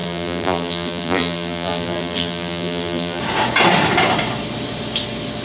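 Gray squirrel eating bread: scattered small crackles and clicks of chewing and of it shifting about, with a louder rustling cluster about four seconds in as it turns and bends down, over a faint steady hum.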